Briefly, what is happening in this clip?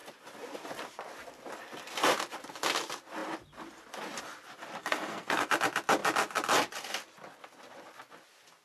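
Glued-down indoor-outdoor carpet being pulled up by hand, tearing loose from its carpet adhesive in a run of irregular ripping sounds.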